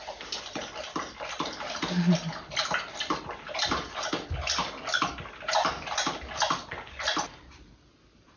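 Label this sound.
bird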